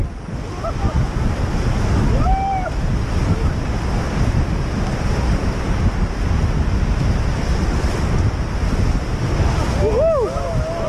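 Steady rush of whitewater rapids, with wind buffeting the microphone as the raft runs through. A short shout comes about two and a half seconds in, and another about ten seconds in.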